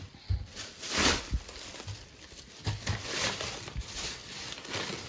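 Thin plastic carrier bag rustling and crinkling as it is picked up and rummaged through, in irregular bursts with a few soft bumps.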